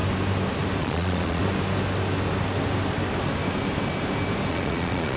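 Steady machinery noise in a steel pipe mill: an even hiss with a low hum underneath.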